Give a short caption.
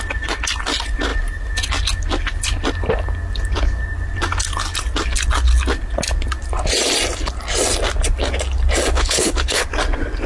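Close-miked eating of wide, flat noodles in chili sauce: slurping and chewing, with chopsticks clicking and scraping against a glass bowl. A few louder slurps stand out among many small clicks and mouth sounds.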